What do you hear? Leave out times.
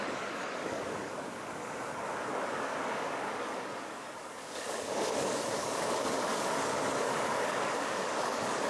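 Sea waves breaking on a beach: surf that swells and eases in slow surges.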